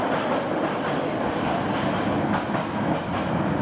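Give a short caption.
Running sound of an Izuhakone Railway 5000 series electric train heard inside motor car MoHa 5014: a steady loud rumble of the wheels on the rails, with clicks over rail joints and the hum of the traction motors.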